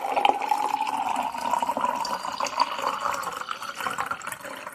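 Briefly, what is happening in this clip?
Makgeolli poured in a steady stream from a metal kettle into a metal bowl, a splashing fill whose pitch rises as the bowl fills.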